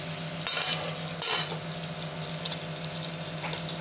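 Chicken pieces frying in hot mustard oil in a pan: a steady sizzle, with two brief louder hissing bursts about a second and about one and a half seconds in, and a light click near the end.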